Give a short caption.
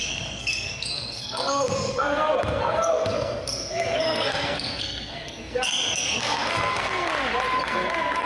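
Basketball game sounds in a gym: a basketball bouncing on the hardwood floor, sneakers squeaking, and players and spectators calling out indistinctly, all echoing in the hall.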